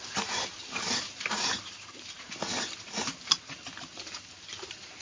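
Fresh coconut flesh being grated by hand against a metal scraper, a run of short scraping strokes about two a second, sparser and quieter in the second half.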